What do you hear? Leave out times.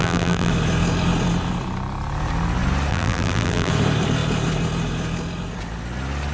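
Street traffic with engines running.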